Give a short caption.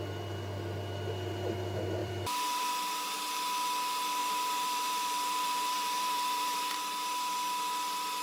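CNC router spindle cutting into a wood block, a steady low hum.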